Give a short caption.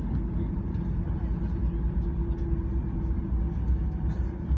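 Boeing 737-800 touching down and rolling out on the runway, heard from the cabin behind the wing.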